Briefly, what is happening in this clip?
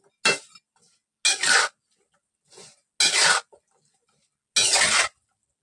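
Metal spatula scraping and tossing cut long beans in a wok.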